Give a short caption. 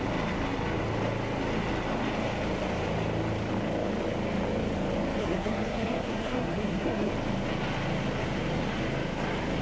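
Eurocopter EC135 T2i twin-turbine rescue helicopter lifting off and climbing away: steady rotor and turbine noise with a high whine.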